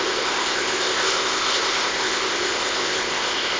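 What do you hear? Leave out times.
High-pressure washer running steadily: a steady hiss of the water jet blasting moss and algae off concrete paving tiles over the hum of the washer's pump motor.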